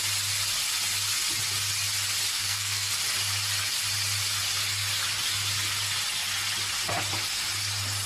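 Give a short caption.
Chopped garlic sizzling lightly in hot oil in a wok.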